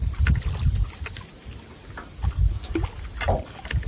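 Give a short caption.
Shallow muddy water sloshing and splashing around a wading man and a netted sawfish as he works it with a pole, with irregular low gusty rumble and a steady high hiss underneath.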